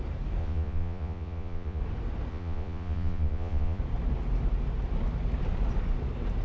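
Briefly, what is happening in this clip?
Jeep driving slowly on a rocky dirt road: the engine runs steadily under tyre and gravel noise, with a few knocks from the stones. Wind buffets the hood-mounted microphone.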